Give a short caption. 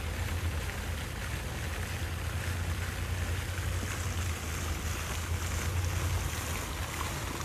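Wind buffeting the microphone, a steady low rumble that swells and eases, over an even outdoor hiss.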